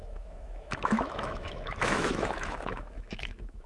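Water heard underwater through an action camera's housing as the diver swims: a rushing, bubbling wash with many scattered sharp clicks, and a louder hiss of water about two seconds in that lasts about a second.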